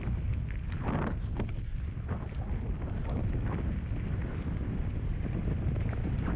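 Wind buffeting a helmet-mounted camera's microphone as a mountain bike rolls fast down a dirt trail: a loud, steady low rumble with scattered clicks and rattles from the bike over the bumps, a cluster of them about a second in.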